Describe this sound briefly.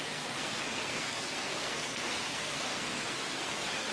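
Steady rain falling through woodland trees, an even hiss with an occasional faint drop tick, its low end cut by a high-pass filter.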